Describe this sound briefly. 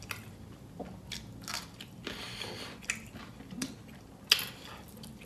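A person chewing and biting mouthfuls of chicken adobo and rice, heard close up as soft, scattered clicks and smacks, a few of them sharper than the rest.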